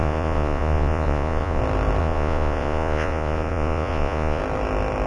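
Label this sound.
ambient noise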